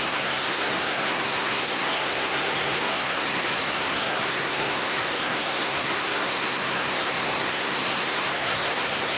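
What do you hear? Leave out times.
Small waterfall and creek cascading over boulders: a loud, steady rush of water.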